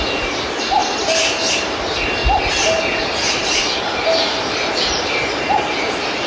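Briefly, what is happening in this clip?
Birds chirping.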